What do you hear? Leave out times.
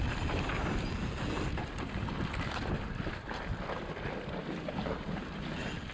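Mountain bike ridden over packed snow: a steady rumble of wind buffeting the microphone and tyre noise.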